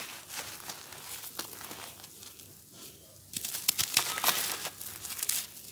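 Hands raking, crumbling and sifting dry, grainy charcoal powder and pressed cakes: a gritty rustling with crisp crackles. It eases off a little before the middle, then a quick cluster of sharp crackles is the loudest part.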